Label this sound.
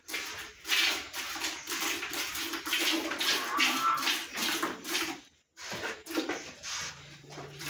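milking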